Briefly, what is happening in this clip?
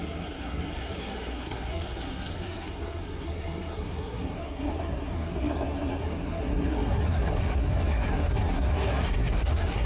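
Double-deck electric commuter train approaching and passing through the station without stopping.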